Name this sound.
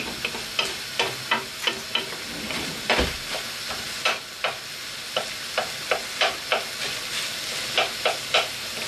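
frying mince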